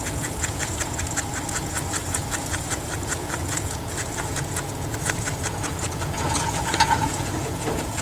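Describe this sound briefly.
Outdoor yard ambience with doves cooing and other birds calling in the background.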